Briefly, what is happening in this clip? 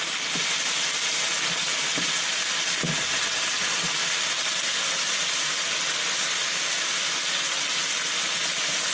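Raw chicken pieces sizzling in hot oil as they are laid one by one into a nonstick wok of frying onions.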